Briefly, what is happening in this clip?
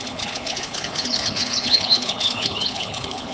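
Nightingale singing.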